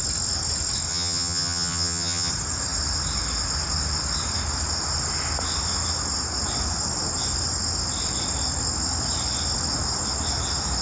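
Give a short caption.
Evening insect chorus: steady, unbroken high-pitched trilling.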